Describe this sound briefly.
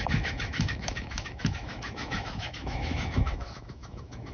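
Yorkshire terrier puppy playing with a plush toy fish on a carpet: scratching, rustling and scrabbling of paws and toy.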